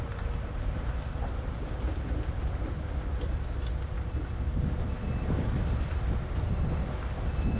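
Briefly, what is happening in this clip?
Diesel semi truck driving.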